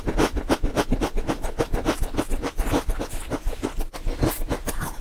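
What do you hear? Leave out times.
Loud, crisp crunching of stackable potato crisps being bitten and chewed, with sharp crunches following each other quickly.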